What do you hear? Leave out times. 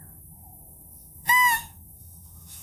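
Mouse-deer lure call (pikat pelanduk).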